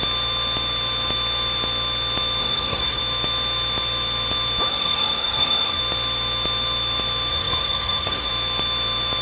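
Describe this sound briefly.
Steady in-flight cabin noise of a Cessna 172N: an even hum and hiss with a high, unchanging whine over it.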